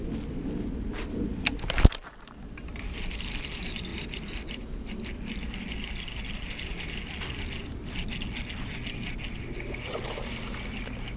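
Baitcasting reel being cranked to retrieve line: a steady high whirr with fine rapid ticking from the gears. A single sharp click about two seconds in.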